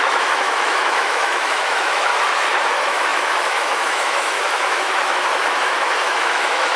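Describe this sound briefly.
Seibu 9000 series electric train passing close by: a steady rush of wheel and running noise on the rails.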